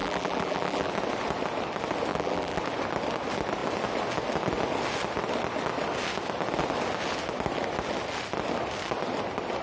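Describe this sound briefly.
Fireworks going off without a break: a dense, steady crackling with aerial shells bursting overhead and several louder bangs.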